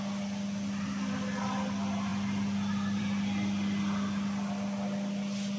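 Steady low machine hum with fan noise from a powered-up handheld fiber laser machine, its S&A RMFL-2000 water chiller running.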